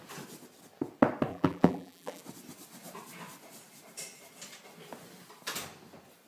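About six sharp knocks in quick succession a second or so in, and another near the end, with soft rubbing and handling noise between them.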